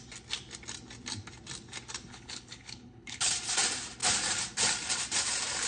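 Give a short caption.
A hand-turned pepper mill grinding peppercorns: a quick run of dry clicks.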